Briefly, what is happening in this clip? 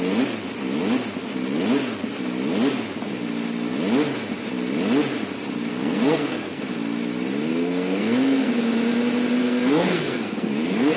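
Benelli Tornado Tre 900's inline three-cylinder engine idling steadily.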